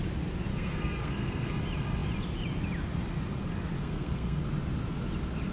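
Outdoor ambience: a steady low rumble with birds chirping and calling, mostly in the first half.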